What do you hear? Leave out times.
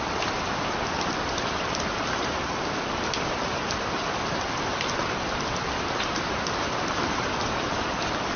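Steady rain: a dense, even hiss with many scattered sharp ticks of single drops striking.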